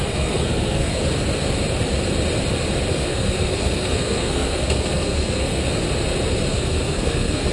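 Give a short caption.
Steady flight-deck noise of an Airbus A320 in flight, a dense low rumble of airflow and engines that holds even throughout.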